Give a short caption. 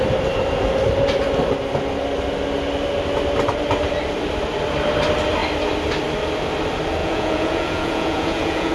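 Seibu 2000 series electric train running.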